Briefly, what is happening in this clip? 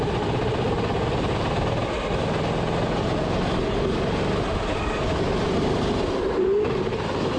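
Go-kart engine heard onboard while racing, its pitch rising and falling as the driver accelerates and lifts through the corners.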